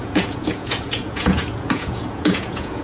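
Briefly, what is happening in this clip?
Black plastic potato masher pressing boiled carrots and parsnips in a nonstick frying pan.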